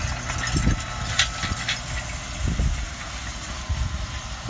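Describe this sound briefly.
Farm tractor engine running while it tows a wheel hay rake past.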